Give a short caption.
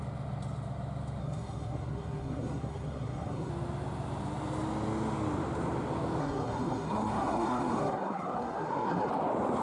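Steady drone of an EMD SW1500 diesel switcher's engine as the train moves slowly over a grade crossing.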